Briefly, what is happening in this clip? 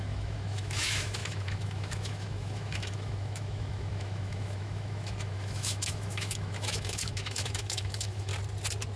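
Plastic self-adhesive vinyl film rustling and crinkling as it is handled and smoothed down by hand onto a countertop, with scattered sharp crackles and taps over a steady low hum.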